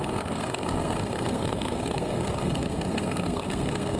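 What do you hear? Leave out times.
Motor scooter engine droning steadily at road speed, heard from a scooter-mounted camera under heavy wind rumble, with the engine note drifting slowly up and down.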